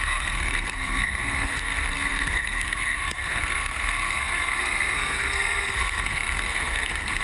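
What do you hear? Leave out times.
Dwarf race car's motorcycle-derived engine heard from on board, running hard under racing load.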